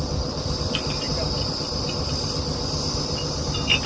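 Truck-mounted borewell drilling rig's engine running steadily with a low drone, a steady high-pitched whine above it, and a couple of light metallic clinks at the drill head, one about a second in and one near the end.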